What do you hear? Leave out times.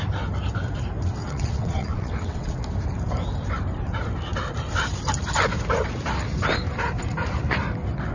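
Dogs panting and scuffling about on dry dirt while fetching tennis balls, with scattered short taps over a steady low rumble.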